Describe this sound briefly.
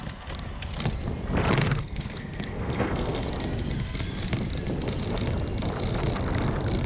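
Wind buffeting a bicycle-mounted camera's microphone as the bike pulls away and picks up speed, over the rumble of its tyres on a paved cycle path.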